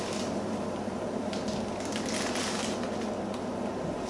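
Plastic instant-noodle wrappers crinkling in short bursts as dry noodle blocks are pulled out of their packets, with a sharp knock near the end and a low steady hum underneath.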